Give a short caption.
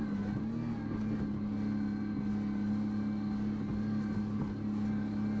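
Sea-Doo jet ski engine running at a steady cruising speed, heard from the rider's seat.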